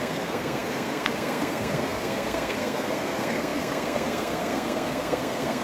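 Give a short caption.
Fast, shallow river rushing over rocks: a steady wash of flowing water.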